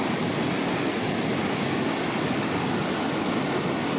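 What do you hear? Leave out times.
Yellowstone River rapids: fast whitewater rushing over and around rocks in a loud, steady rush of water.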